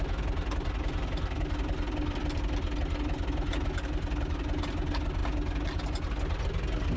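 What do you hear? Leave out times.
UTB 445 tractor's diesel engine running steadily, heard from inside its cab, with scattered clicks and rattles.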